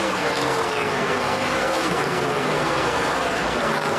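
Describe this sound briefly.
A pack of NASCAR Pinty's Series stock cars with V8 engines racing past at speed, several engine notes overlapping and rising and falling in pitch.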